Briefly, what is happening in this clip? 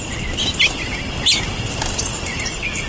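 Small songbirds, house finches and sparrows among them, chirping while they feed at a seed-covered wooden picnic table: short high chirps and quick trills, mixed with sharp taps on the wood.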